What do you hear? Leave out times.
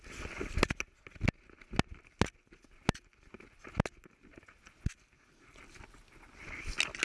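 Dry leaves, pine needles and brush crackling and scraping against a harness-mounted GoPro as a German Shepherd puppy moves through undergrowth, mixed with sharp knocks from the camera jostling on the harness.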